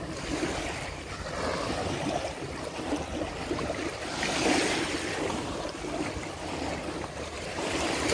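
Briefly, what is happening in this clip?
Small waves of the Adriatic Sea lapping onto a sandy shore.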